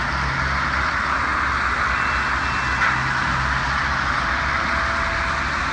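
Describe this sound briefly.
Steady urban and construction-site background: a heavy engine running under a hum of road traffic.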